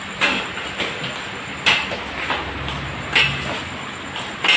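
Stick props used as crutches tapping down on a hard floor as a person walks with them: four sharp knocks about a second and a half apart, the last the loudest.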